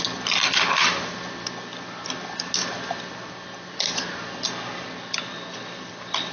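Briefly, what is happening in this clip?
Fingertips and fingernails working at the small parts inside an opened Samsung Galaxy S4.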